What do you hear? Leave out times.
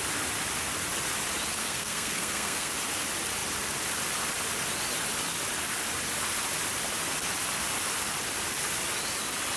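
A steady, even rushing hiss, with no voices or distinct events in it.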